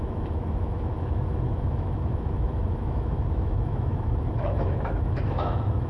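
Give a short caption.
DAF CF lorry's diesel engine running with a steady low rumble.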